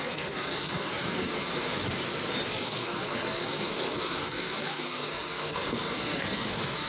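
Steady background hiss with a thin, unchanging high-pitched tone underneath, with no other sound standing out.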